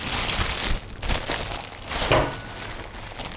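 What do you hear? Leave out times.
Clear plastic bag crinkling and rustling as a pair of sneakers is slipped into it and the bag is wrapped closed, with three sharper, louder crackles along the way.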